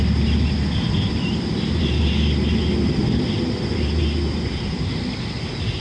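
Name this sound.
insects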